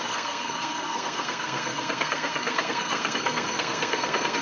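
A small machine running steadily with a high whine, joined from about one and a half seconds in by a fast, even ticking rattle.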